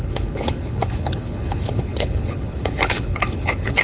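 Fingers rubbing and pressing vinyl transfer tape down onto a 3D-printed plastic cup: a run of small scratchy crackles and ticks over a steady low hum.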